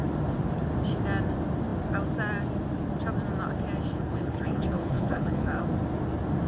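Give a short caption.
Jet airliner cabin noise: a loud, steady roar of engines and airflow with no breaks. A woman's voice is talking underneath it, largely drowned out.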